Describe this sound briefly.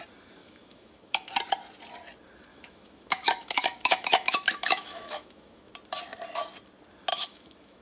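A spoon scraping and clinking inside a metal soup can as condensed cream of chicken soup is emptied into a pot of chicken and dumplings, along with stirring in the pot.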